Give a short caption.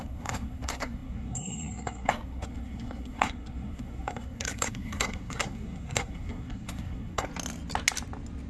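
Irregular sharp clicks and taps of hard plastic and batteries as a toy's battery compartment is opened and the batteries are taken out.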